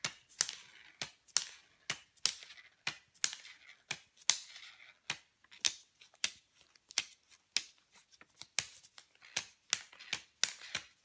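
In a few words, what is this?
banknotes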